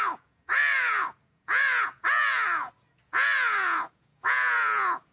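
A man imitating a crow, giving six loud cawing calls, each about half a second long and rising then falling in pitch.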